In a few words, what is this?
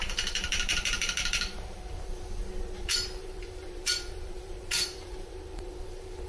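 clicks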